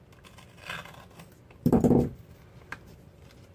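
Hobby-knife and painter's-tape work on a thin styrene sheet: a short scrape about half a second in, then a louder crackling rasp of tape being worked against the styrene about one and a half seconds in, and a single light tap after it.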